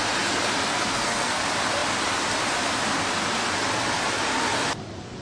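Heavy rain falling as a loud, steady hiss that cuts off abruptly about four and a half seconds in.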